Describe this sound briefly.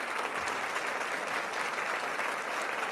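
A concert band's final chord cuts off and rings out briefly in the hall.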